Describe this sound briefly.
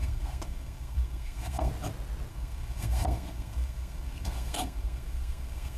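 Chef's knife cutting lettuce and slicing tomatoes on a wooden cutting board.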